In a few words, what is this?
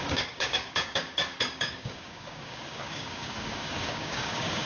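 hydraulic hammer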